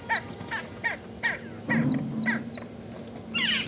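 Mynas and crows calling: a run of short, sharp, falling chirps about twice a second, with a harsher call a little before the end.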